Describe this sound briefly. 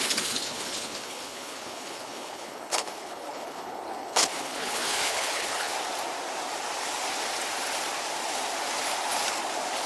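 Leaves and twigs of foliage rustling.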